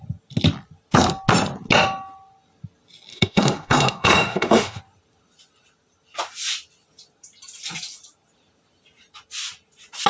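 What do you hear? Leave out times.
Kitchen knife chopping a corn cob into pieces on a wooden cutting board.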